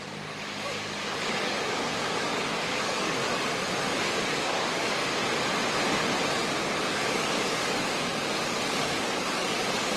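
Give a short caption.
Ocean surf breaking and washing ashore in a steady rush of noise.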